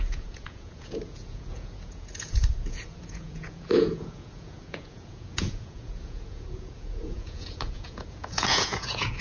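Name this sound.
slime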